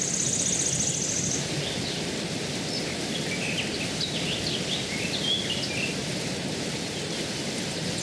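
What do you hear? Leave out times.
Outdoor ambience of birds chirping and trilling, repeatedly and in many short calls, over a steady low rushing noise.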